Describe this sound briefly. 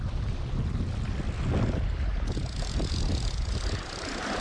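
Wind buffeting the microphone in a steady low rumble, over the hiss of sea water washing against shoreline rocks.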